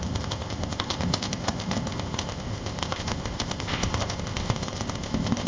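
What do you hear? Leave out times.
Laptop keyboard typing: a steady run of quick keystrokes.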